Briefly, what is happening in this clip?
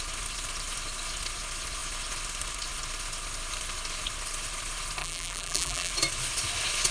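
Tofu cubes frying in hot oil in a steel wok to crisp them, with a spatula stirring them.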